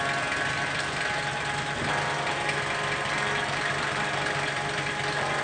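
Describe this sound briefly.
Mercedes-Benz OM617 five-cylinder turbo diesel swapped into a Jeep Cherokee XJ, idling steadily with a diesel knock.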